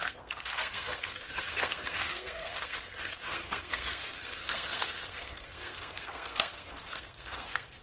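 Thin plastic packaging bag crinkling and rustling as it is handled and opened, with small metal hardware parts clinking. There is a sharper click about six and a half seconds in.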